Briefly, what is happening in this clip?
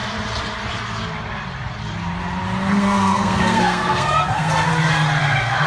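Drift cars' engines revving hard with tyres squealing as the cars slide, engine pitch rising and falling again and again.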